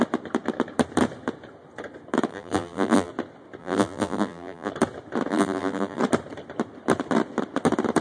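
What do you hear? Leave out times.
Aerial fireworks display: shells going off in rapid, overlapping succession with dense crackling.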